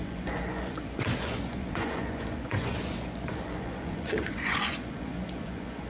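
Handling sounds of body filler work: a sharp knock, a couple of lighter taps, then a few short scrapes as a plastic spreader scoops body filler off a mixing board and works it onto the model's body shell.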